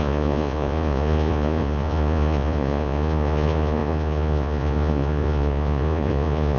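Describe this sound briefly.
Cabin sound of a diesel railcar running at speed: a steady low engine drone with rumble from the wheels and track and scattered light clicks from the rail. Some of the drone's tones rise slowly as it goes.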